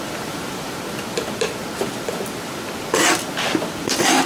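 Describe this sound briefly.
Metal palette knife dabbing and scraping acrylic paint onto a canvas panel: about six short scraping strokes at irregular intervals, with quiet gaps between them.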